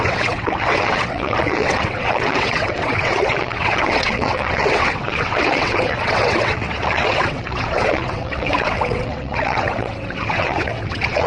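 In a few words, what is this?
water sloshing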